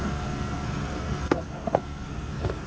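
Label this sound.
engine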